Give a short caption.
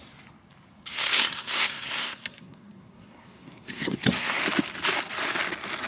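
Split firewood being taken out of a plastic tote and laid on a campfire: four bursts of crunching and rustling from dry leaves and a crinkling plastic bag, with a few sharp knocks of wood on wood.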